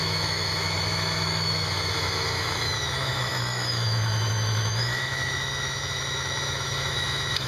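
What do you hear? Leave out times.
Countertop blender motor running steadily as it blends a jar of mixed food.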